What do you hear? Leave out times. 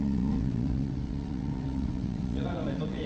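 Road traffic on the street outside.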